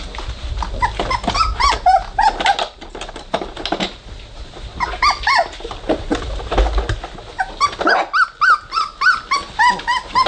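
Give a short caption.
Three-week-old Weimaraner puppies playing together, letting out many short, high whimpers and squeaks mixed with small growls, with scattered light clicks.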